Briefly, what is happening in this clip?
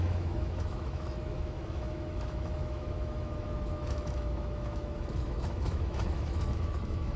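Alexander Dennis ALX400 Dennis Trident double-decker bus under way, heard from the upper deck.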